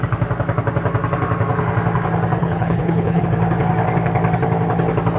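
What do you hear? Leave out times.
A motor running steadily with a rapid, even throbbing.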